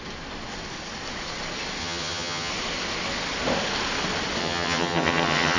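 Masking paper and plastic sheeting rustling and crinkling as they are pulled off a freshly painted car, over a steady rushing hiss, with a few sharper rustles around three and a half and four and a half seconds in.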